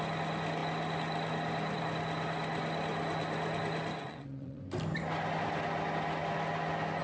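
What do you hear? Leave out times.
A few sharp metallic clicks and taps.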